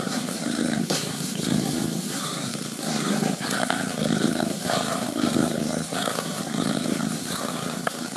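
Bengal kitten purring steadily while being stroked, the purr swelling and fading about once a second.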